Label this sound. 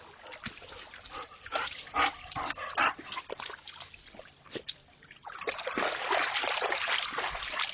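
dog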